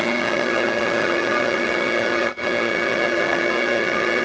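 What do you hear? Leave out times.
Electric potter's wheel motor whining steadily at speed as clay is worked on the wheel head.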